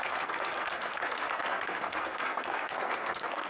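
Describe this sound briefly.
Audience applauding.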